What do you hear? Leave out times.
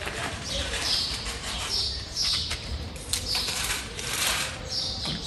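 Small birds chirping, a quick run of short, high notes repeated over and over.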